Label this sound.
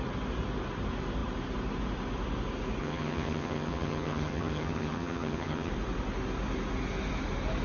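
crane engine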